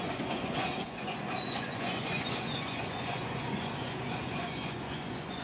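BEML D155A crawler dozer's Cummins KT1150 six-cylinder diesel running, with high metallic squealing and clanking from its steel tracks.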